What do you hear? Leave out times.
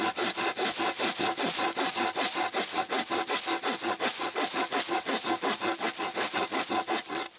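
The COMBAR multitool's handle saw, fitted with a Bosch jigsaw-type blade, cutting a notch into a wooden log with quick back-and-forth strokes.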